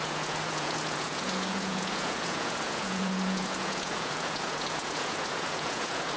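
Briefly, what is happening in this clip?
Heavy rain pouring steadily onto wet stone paving: a dense, even hiss with no let-up.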